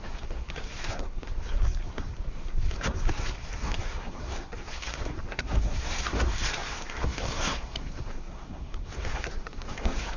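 Wind buffeting the microphone with a steady low rumble, while choppy water slaps and splashes irregularly against the Old Town Predator PDL kayak's hull.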